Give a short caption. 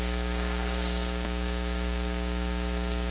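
Steady low electrical mains hum in the sound feed, with faint, indistinct sounds coming and going over it.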